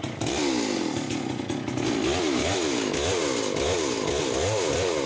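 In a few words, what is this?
chainsaw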